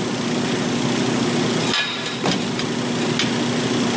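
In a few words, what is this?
TIG welder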